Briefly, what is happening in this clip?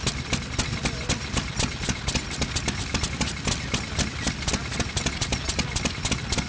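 Circa-1925 Yoshida 1.5 hp single-cylinder petroleum (kerosene) stationary engine running steadily.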